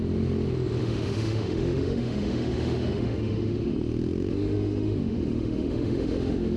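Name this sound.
pit bike engine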